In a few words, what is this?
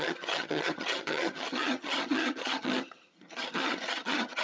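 handsaw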